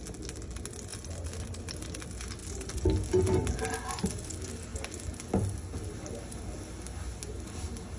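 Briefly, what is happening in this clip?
A chapati sizzling in oil in a hot frying pan, with a fine steady crackle.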